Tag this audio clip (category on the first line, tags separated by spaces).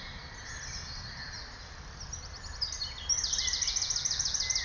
Soundscapes > Nature
phenological-recording field-recording natural-soundscape soundscape alice-holt-forest nature meadow raspberry-pi